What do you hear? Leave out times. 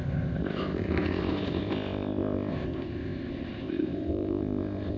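Honda CRF250R's single-cylinder four-stroke engine revving hard under the rider.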